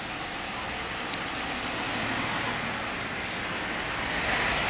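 Road traffic: a car driving past close by with tyre noise on the road, and a bus engine running low behind it, getting louder through the second half.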